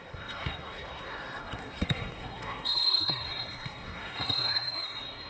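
Indoor volleyball play in a large hall: a few sharp knocks of the ball being struck, players shouting, then a loud blast of the referee's whistle about two and a half seconds in, followed a little later by a second, shorter whistle.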